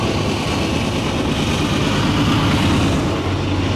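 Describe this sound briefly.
Freight train of loaded coal hopper cars rolling past, a steady rumble and rattle of steel wheels on rail.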